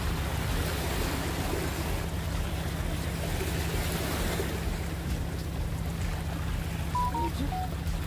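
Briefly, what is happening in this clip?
Sea waves washing and breaking over shoreline rocks, with wind buffeting the microphone.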